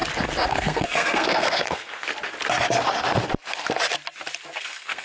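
A runner's footsteps scuffing and crunching on a dry, sandy trail, picked up close by a camera carried on the runner, with irregular knocks and rubbing. The sound turns abruptly thinner about one and a half seconds in, and a single sharp knock comes a little later.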